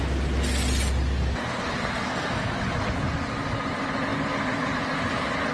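Heavy military tank-transporter trucks, tractor units hauling PzH 2000 howitzers on low-loader trailers, driving past with their diesel engines running. A short hiss comes about a second in, and the deep rumble drops away suddenly about one and a half seconds in.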